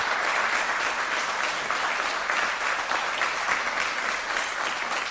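A large audience applauding, many hands clapping at once; it starts suddenly.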